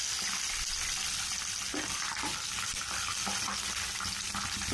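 Sliced onion and garlic cloves sizzling in hot oil in a kadai, with a wooden spatula stirring them in the second half.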